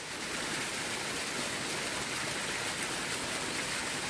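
Water pouring over a small concrete dam and churning into white foam in the pool below: a steady, even rush of whitewater.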